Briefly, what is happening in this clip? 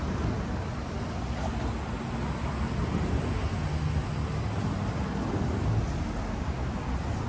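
Downtown city street traffic: a steady low rumble of passing cars and other vehicles, swelling slightly now and then.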